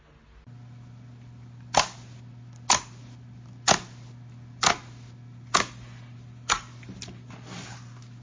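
Blue glitter slime being poked and pressed with fingers, trapped air giving six loud, sharp pops about a second apart, then a few softer crackles. A low steady hum runs underneath.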